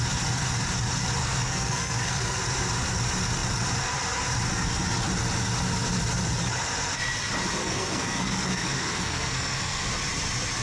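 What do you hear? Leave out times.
Large wheeled sawmill band saw running continuously.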